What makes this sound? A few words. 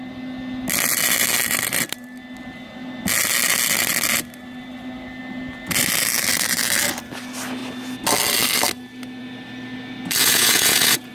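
welder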